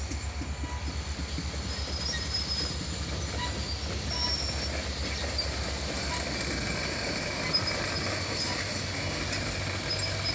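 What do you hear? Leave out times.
A freight train of hopper cars rolling past with a continuous deep rumble.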